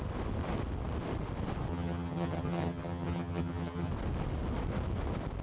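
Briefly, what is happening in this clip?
Wind buffeting the microphone of a camera on a moving vehicle, over steady tyre and road noise, a deep, unbroken rush.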